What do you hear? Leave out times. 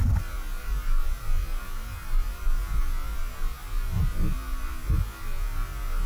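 Muffled underwater rumbling of water moving around an action camera in its housing.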